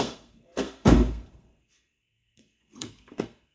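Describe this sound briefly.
Ford F-150 exterior door handle and door latch being pulled and worked over and over, testing a newly fitted keypad door handle.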